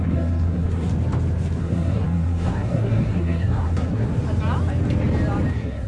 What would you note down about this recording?
Onboard the vaporetto in Venezia, recorded with Zoom H6